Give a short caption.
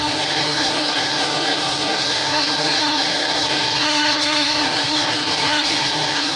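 Small electric mini lathe running at a steady speed with a constant motor hum. A coarse sandpaper block is held against the spinning wooden dowel, adding a continuous rasping hiss as it rough-shapes the float body.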